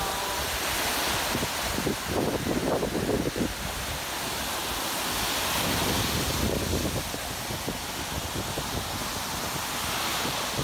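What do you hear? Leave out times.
Surf breaking and washing up a sandy beach, a steady rushing of waves.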